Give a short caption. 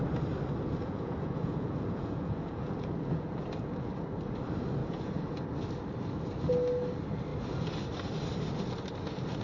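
Steady road and wind noise heard inside a car driving on a highway through a storm.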